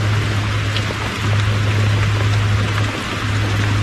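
Steady rain falling, an even hiss with scattered ticks of single drops, over a low steady hum that fades out briefly twice.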